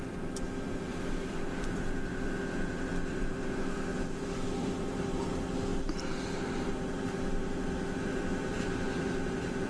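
A steady droning hum made of several held tones over a low rumble, without change.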